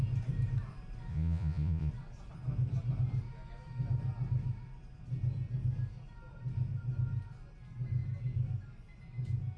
radio, spoken words, alternating with strong roar, no other customers at the moment, kitchen sounds - big pots, boiling waters and noodles ...
18 November 2013, 19:31